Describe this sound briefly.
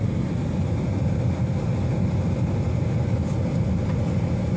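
Steady low road and engine noise of a Jeep driving along a paved road, heard from inside the cabin.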